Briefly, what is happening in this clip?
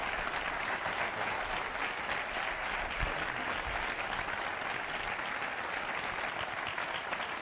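A large audience applauding steadily.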